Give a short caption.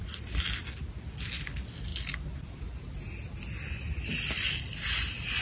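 Two sharp clicks of nail tools set down on a clear acrylic tool rest.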